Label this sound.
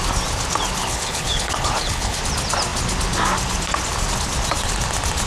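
spatula on pan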